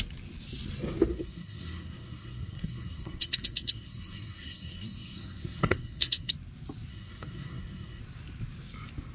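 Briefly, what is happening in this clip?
Ratchet wrench clicking as the 12 mm bolt of a serpentine belt tensioner is snugged up, in several short runs of quick clicks, over a steady low background rumble.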